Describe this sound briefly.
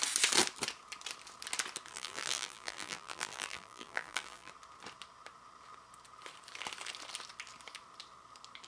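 Plastic instant-ramen packet crinkling as it is handled, torn open by hand and its noodle block and sauce sachet pulled out, in irregular bursts of crackling with short pauses between.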